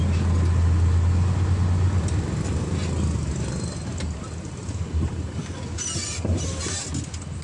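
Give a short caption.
Logging truck's diesel engine running, heard from inside the cab as a steady low hum.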